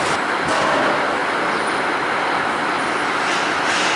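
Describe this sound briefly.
City street background: steady traffic noise.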